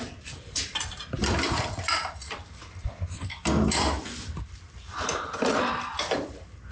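Irregular knocks and clatter of dishes and plates being handled and set down.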